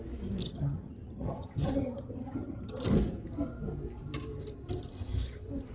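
Metal clip hangers clicking and sliding along a clothes rack, with fabric rustling as hanging linens are pushed aside one by one.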